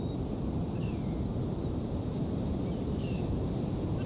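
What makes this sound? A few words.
gull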